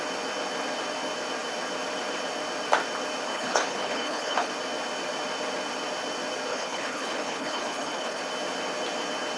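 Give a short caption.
Shar-Pei puppy crunching raw chicken ribs.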